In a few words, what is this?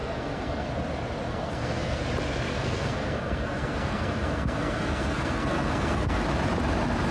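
diesel locomotive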